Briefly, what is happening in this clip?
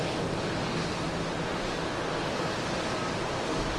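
Boeing 787-9 airliner on its landing rollout: a loud, steady roar from its Rolls-Royce Trent 1000 engines in reverse thrust, with a faint steady whine over it.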